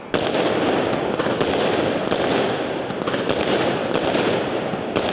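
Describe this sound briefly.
Lidl 'Unforgettable' 56-shot fireworks battery firing.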